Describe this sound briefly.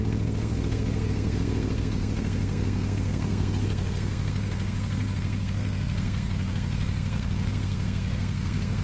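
2016 Aprilia Tuono V4 1100 Factory's 65-degree V4 engine idling steadily.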